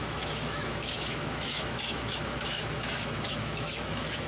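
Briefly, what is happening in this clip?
Straw broom sweeping a concrete sidewalk.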